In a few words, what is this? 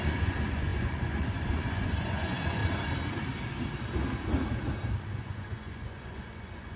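train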